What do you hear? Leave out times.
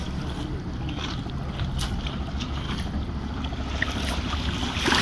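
Wind on the microphone over the steady wash of small sea waves.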